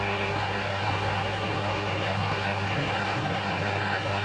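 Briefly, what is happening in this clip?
Metal lathe running steadily under power, turning down a steel bar: an even hum from the motor and gearing with steady whining tones over a noisy hiss.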